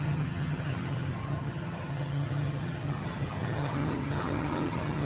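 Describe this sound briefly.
Monster trucks' big supercharged V8 engines running and revving in a deep, loud rumble.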